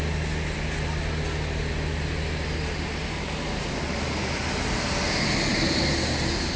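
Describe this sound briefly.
Steady low drone of a standing passenger train's machinery: the diesel generator set running in the luggage-brake-and-generator power car.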